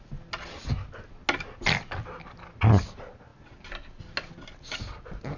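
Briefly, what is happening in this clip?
Two dogs play-fighting on a couch: a string of short, irregular huffs and scuffles.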